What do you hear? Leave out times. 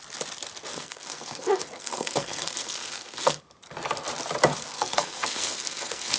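Thin clear plastic bag crinkling and rustling as hands work it, pulling a wrapped figure out of a plastic packaging tray.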